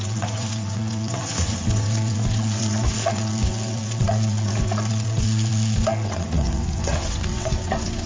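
Chopped garlic sizzling in hot olive oil in a stainless steel frying pan, stirred with a spoon that scrapes and taps against the pan two or three times a second. A steady low hum runs underneath.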